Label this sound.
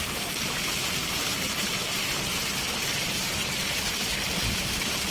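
fountain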